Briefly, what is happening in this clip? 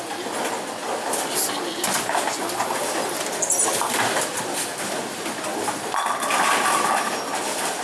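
Bowling alley din: balls rolling and pins clattering on many lanes.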